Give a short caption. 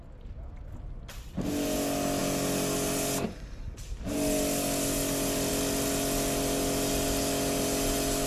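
Kärcher electric pressure washer running, its pump motor humming under the hiss of a plain high-pressure water jet on a steel boat hull.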